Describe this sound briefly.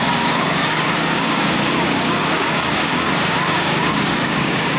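Steady wind and engine noise from a motorcycle riding along a city road.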